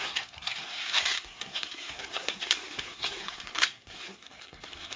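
Red 260 latex twisting balloons squeaking and rubbing against each other while one twisted seam is wound into another to lock the section in place. The squeaks and rubs are irregular, thickest in the first second or so.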